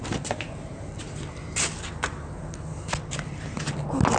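Handling noise from a phone held against clothing: cloth rubbing and scattered clicks, a sharp click about three seconds in, and a quick cluster of knocks near the end as the phone is moved into place.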